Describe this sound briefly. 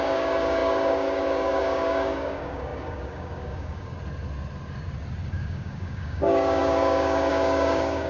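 CSX diesel freight locomotive's multi-note air horn sounding three blasts for the crossing.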